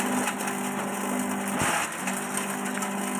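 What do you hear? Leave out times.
A multipurpose chopper driven by a 2 hp electric motor running with a steady hum, under a rough, splintering noise of material being chopped.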